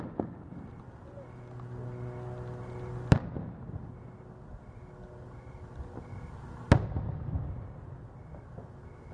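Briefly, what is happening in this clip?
Aerial firework shells bursting at a distance.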